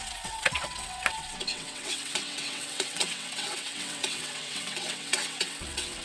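Tomato slices frying in garlic and oil in a wok, sizzling, while a metal spatula stirs and scrapes them around the pan with sharp clicks of metal on the wok.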